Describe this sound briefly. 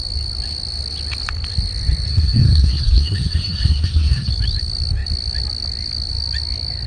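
A steady, high-pitched insect drone.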